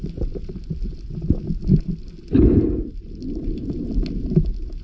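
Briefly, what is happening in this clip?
Muffled underwater sound picked up through a camera housing.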